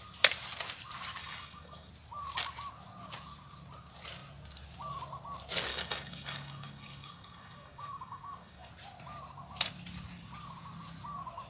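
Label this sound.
bird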